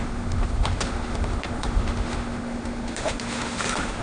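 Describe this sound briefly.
Rumbling wind-and-water noise over the water, with a steady low hum running underneath and scattered sharp clicks.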